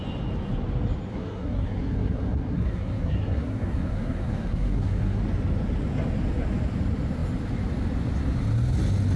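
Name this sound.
traffic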